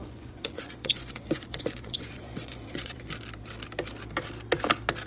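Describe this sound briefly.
Plastic spatula scraping and tapping against the inside of a plastic food processor bowl in many short, irregular strokes, pushing minced roasted garlic down from the sides.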